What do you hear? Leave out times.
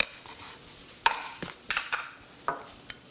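Scattered kitchen clatter: dishes and utensils knocking and clinking against counters and cookware.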